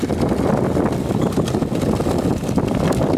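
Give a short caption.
Steady rushing scrape of sled runners sliding over packed snow, with scattered small clicks and wind buffeting the microphone.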